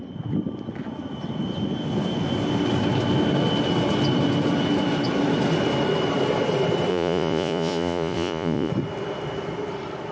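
Diesel locomotive running light past, its engine loudest about three and a half to four and a half seconds in and fading as it moves away, with a steady high whine over the rumble.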